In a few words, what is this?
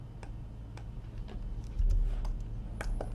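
keyboard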